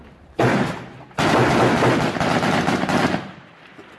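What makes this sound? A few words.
gunfire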